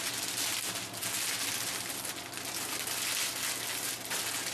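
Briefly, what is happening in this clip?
Plastic packaging crinkling and crackling without a break as it is handled and folded.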